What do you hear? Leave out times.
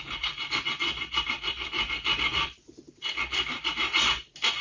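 Hand file rasping over the steel blade of an old screwdriver held in a vise, reshaping its damaged tip.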